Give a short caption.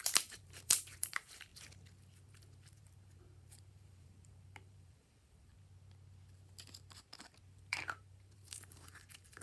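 Glossy slime squeezed out of a plastic piping bag and handled: irregular sticky crackles and plastic crinkling, coming in a few denser clusters. A steady low hum runs underneath.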